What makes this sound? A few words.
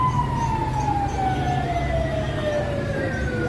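siren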